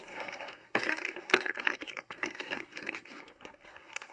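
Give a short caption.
Close rustling, crinkling and clicking as a plastic basin of water and rubber toys is handled.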